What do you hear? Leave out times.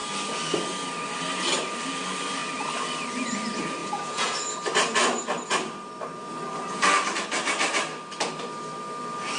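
Workshop assembly noise: scattered knocks and clatter of wood and metal parts being fitted.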